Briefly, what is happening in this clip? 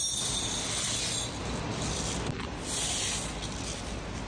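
Dry uncooked rice pouring into a glass bowl, a rustling hiss that comes in spells.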